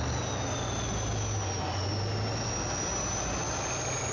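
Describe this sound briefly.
Diesel engine of a 6x6 Tatra trial truck working hard as the truck crawls over steep dirt mounds.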